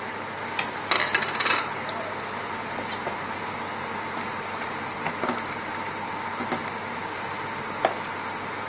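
Wooden spoon stirring a simmering curry in a stainless steel pot, knocking and scraping against the pot in a quick cluster about half a second in and a few single times later, over the steady bubbling of the simmer.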